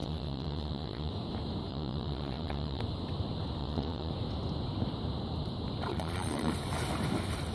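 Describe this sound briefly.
Steady wind rumbling on the phone's microphone over open shallow water, with a few faint water splashes.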